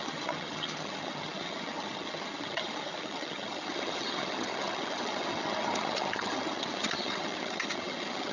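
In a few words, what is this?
wooden spoon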